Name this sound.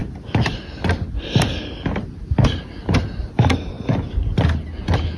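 footsteps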